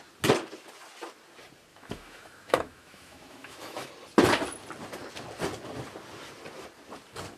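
A series of sharp knocks against a door, about six in all, the loudest about four seconds in, with softer rustling after it as a jacket is handled on the door hooks.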